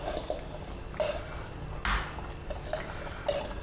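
Wooden spatula scraping and knocking against a clear plastic mixer-grinder jar as thick ground masala paste is pushed out into a soapstone pot. There are about half a dozen short knocks, the loudest about one and a half seconds in.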